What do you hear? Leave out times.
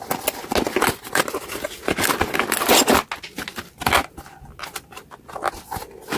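Keycap-set packaging being opened by hand: rustling, crinkling and tearing with scattered small clicks and taps.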